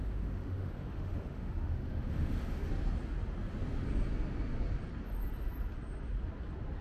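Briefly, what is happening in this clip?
Street traffic: a steady low rumble of passing vehicles.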